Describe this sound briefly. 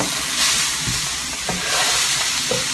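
Sliced onions sizzling in a hot frying pan while a wooden spatula stirs and scrapes through them.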